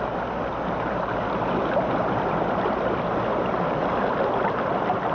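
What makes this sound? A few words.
river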